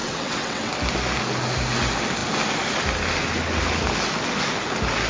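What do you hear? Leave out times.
Fried rice sizzling in a hot pan as a spatula stirs and presses it: a steady hiss. Low sustained bass notes sit underneath.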